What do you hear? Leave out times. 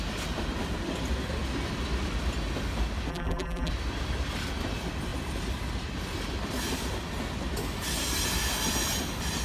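Freight train passing close by, its wheels rumbling steadily over the rails.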